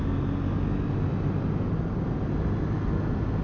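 KTM 790 Duke's parallel-twin engine running steadily as the bike is ridden along the road.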